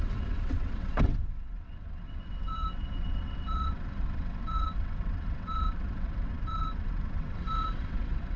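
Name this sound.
reversing alarm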